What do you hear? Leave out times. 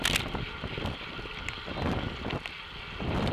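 Wind buffeting the microphone of an action camera riding in a pack of racing road cyclists, surging in gusts, with a few sharp clicks.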